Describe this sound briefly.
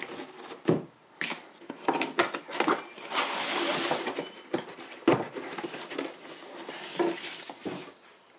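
Cardboard brake disc box being handled and opened by hand: irregular scraping, rubbing and rustling of cardboard flaps and packing.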